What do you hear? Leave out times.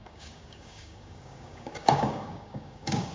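Containers knocking and clattering as they are moved about inside a refrigerator.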